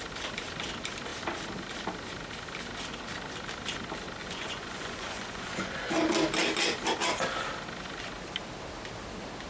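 A palette knife scraping oil paint, a quick run of about six short strokes a little past the middle; otherwise faint.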